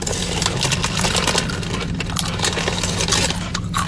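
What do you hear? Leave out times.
A person chewing crunchy spicy potato chips close to the microphone: an irregular run of crisp crunches, over a steady low hum.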